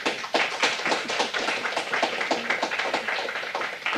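Audience applauding: many hands clapping densely and steadily, tapering off near the end.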